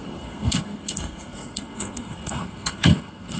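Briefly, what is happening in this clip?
Scattered small clicks and taps of a soldering iron and fingers against a speaker's circuit board and plastic housing during desoldering.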